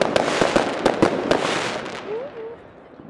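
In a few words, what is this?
fireworks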